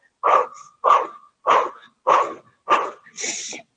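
A person breathing hard during a cardio exercise: six short, sharp breaths about every 0.6 s, in time with the movement, the last one a longer hissing breath.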